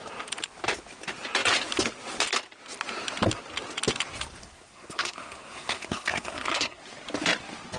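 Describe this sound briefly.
A hiker scrambling over rock with a handheld camera: footsteps and shoe scuffs on stone, with many irregular sharp clicks and knocks from handling and carried gear.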